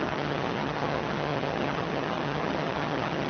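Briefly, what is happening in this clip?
Mountain creek rushing over boulders and small cascades.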